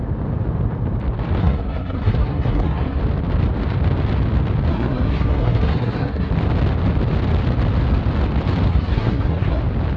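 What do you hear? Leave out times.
Royal Enfield Bullet single-cylinder motorcycle engine running hard at speed, with heavy wind noise buffeting the microphone.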